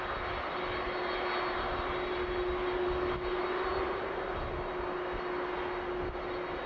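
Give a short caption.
Boeing 767-300ER's twin turbofan engines running at low taxi power as the jet rolls and turns: a steady whine over a broad jet hiss and an uneven low rumble.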